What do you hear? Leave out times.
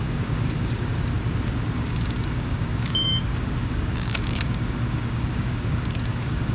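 A click-type torque wrench is ratcheting and clicking at intervals as the bolts on a Caterpillar D10R final drive's planetary carrier are tightened to 40 foot-pounds.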